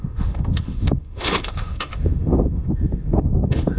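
Scattered clicks and rattles of parts and connectors being handled in a diesel truck engine bay, with a louder clatter about one and a half seconds in.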